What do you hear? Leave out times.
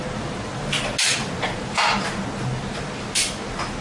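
CO2-powered Colt Single Action Army .43-calibre RAM revolver firing powder rounds at a metal plate. There are four sharp shots.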